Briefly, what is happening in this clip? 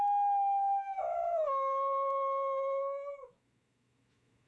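A husky howling.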